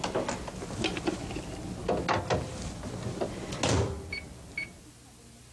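A dish set into a microwave oven with a series of clatters and knocks, the oven door shutting with a thump about three and a half seconds in. Then two short keypad beeps about half a second apart as the cooking time is entered.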